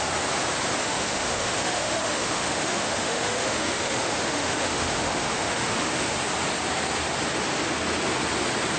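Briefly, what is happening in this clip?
Waterfall pouring into a pool: a steady, unbroken rush of falling and splashing water.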